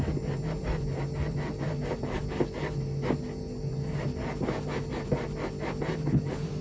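Metal spoon spreading and swirling soft hummus on a plate: faint, quick scrapes and light clicks of the spoon against the plate, with a few sharper clicks.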